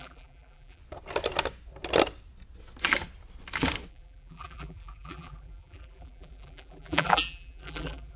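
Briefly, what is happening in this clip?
Steel roller chain and loose metal parts clinking and rattling in irregular bursts as they are dug out of scrap bins.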